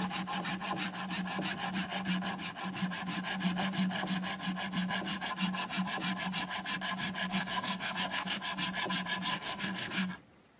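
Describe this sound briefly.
Hand saw cutting through bamboo in steady, rapid back-and-forth strokes, stopping briefly a few times.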